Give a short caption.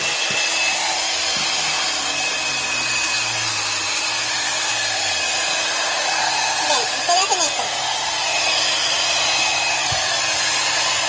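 Handheld hair dryer blowing hot air steadily, its nozzle held close to an old vinyl floor tile to soften the adhesive underneath.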